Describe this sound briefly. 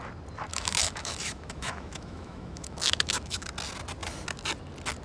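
Adhesive tape being pulled off its roll in ripping strips and wound around a hand.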